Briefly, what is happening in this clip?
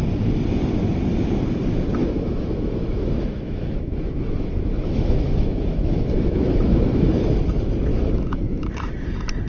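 Airflow buffeting a handheld camera's microphone during a paraglider flight: a loud, steady rumble that swells and eases in gusts.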